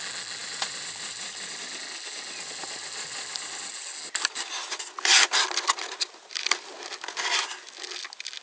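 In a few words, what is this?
buzz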